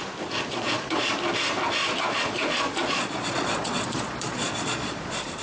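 Steel blade scraping glue off a clamped wooden mirror-frame joint: a quick run of short scraping strokes, then lighter scrapes and a few small clicks.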